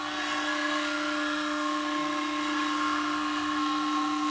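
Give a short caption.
Spindle of a STYLECNC STM1325CH CNC router running at a steady speed as it machines a solid-wood door panel: a high, steady whine with cutting noise.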